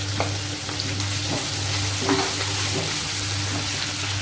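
Sliced onions sizzling in hot oil in a nonstick kadai, stirred with a wooden spatula that scrapes the pan a few times, about once a second.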